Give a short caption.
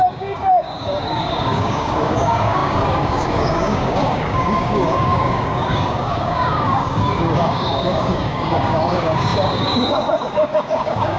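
Sounds of a youth basketball game in an echoing gym: a basketball bouncing on the hardwood court, mixed with the chatter and calls of players and spectators.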